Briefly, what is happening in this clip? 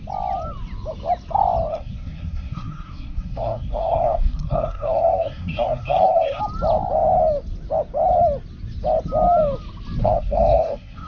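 Spotted doves cooing in long runs of short, deep repeated coos: a caged decoy dove calling to draw a wild dove to the trap. Small birds chirp higher above, over a low rumble.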